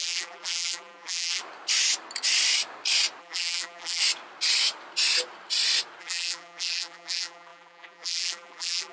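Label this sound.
spray paint can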